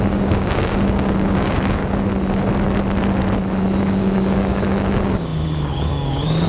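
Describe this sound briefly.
A motor running at a steady speed.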